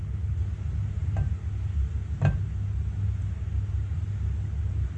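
A steady low rumble, with two light knocks about one and two seconds in as the spatula stirring cream strikes the side of the saucepan.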